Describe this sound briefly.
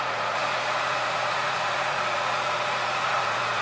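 Honda CBR650F's 649 cc inline-four engine idling steadily, with no revving.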